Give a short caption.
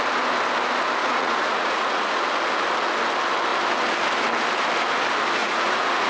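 A drone's motors and propellers running steadily in flight, a continuous rushing hiss with a faint steady hum under it, picked up by the drone's own camera.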